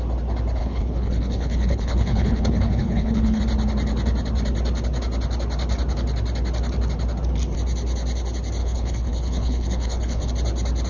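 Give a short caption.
Caran d'Ache Luminance coloured pencil scribbling on paper: a continuous scratchy rubbing of rapid back-and-forth strokes as colour swatches are filled in.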